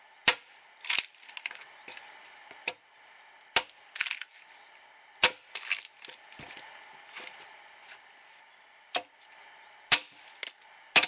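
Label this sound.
axe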